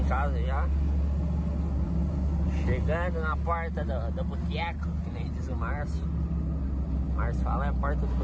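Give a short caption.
Car interior noise while driving on a wet road in rain: a steady low engine and tyre drone.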